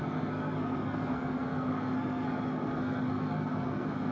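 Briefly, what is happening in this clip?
Cessna 172's piston engine and propeller droning steadily, heard inside the cockpit through the landing approach and the roll along the runway.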